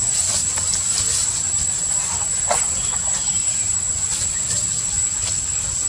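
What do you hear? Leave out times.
Outdoor background: a steady low rumble and a thin, steady high-pitched whine.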